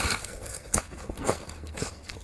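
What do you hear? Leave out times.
A person chewing a mouthful of rice and curry eaten by hand, with many small, sharp mouth clicks.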